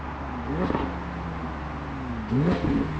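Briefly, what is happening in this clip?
2018 Porsche GT3's naturally aspirated 4.0-litre flat-six through a Brooke Race Exhaust system, revving hard as the car drives past. The revs climb and drop several times.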